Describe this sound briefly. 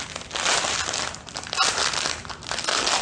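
A clear plastic bag holding small packets of diamond-painting drills, crinkling and rustling in an uneven run as it is handled.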